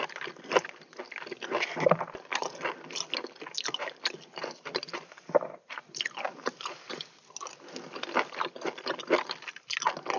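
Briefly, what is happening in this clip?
Close-miked eating of raw seafood: continuous wet chewing and crunching, with many sharp irregular crackles.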